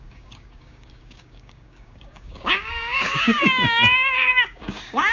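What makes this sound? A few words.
cat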